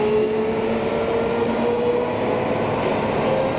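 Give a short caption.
Seibu Railway electric train accelerating.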